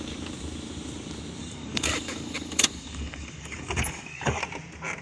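Steady rumble of a car driving, heard from inside the cabin, with several sharp knocks and rattles in the second half.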